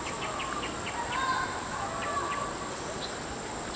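Birds chirping and calling outdoors, with a quick run of ticks early on and a steady high-pitched drone underneath, typical of insects.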